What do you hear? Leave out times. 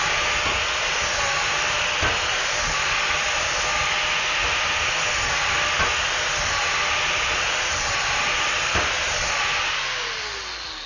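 Angle grinder with a flap disc grinding the burrs off freshly cut metal edges, running steadily.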